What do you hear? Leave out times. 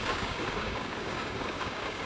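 Steady rushing outdoor noise on a sandy beach: wind buffeting the microphone over the wash of surf, with no clear single events.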